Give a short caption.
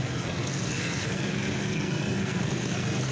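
French fries sizzling in a large wok of hot oil, over the steady hum of the blower fan under the stove that drives up the fire's heat.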